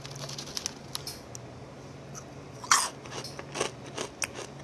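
Someone chewing spicy squid-peanut snack balls, crunchy puffed shells with a peanut inside: a handful of scattered crunches, the loudest about two and a half seconds in, over a faint steady low hum.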